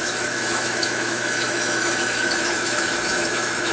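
Reef aquarium's circulation pump running with a constant hum, and water flowing steadily through the system.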